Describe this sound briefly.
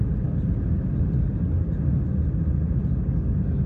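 Airbus A319 cabin noise as the airliner rolls along the ground: a loud, steady low rumble of the engines and wheels, with no rise or fall.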